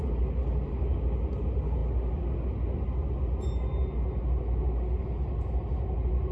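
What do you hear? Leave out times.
Running noise of an Odakyu MSE 60000-series Romancecar heard inside a passenger car in a subway tunnel: a steady rumble of wheels and track.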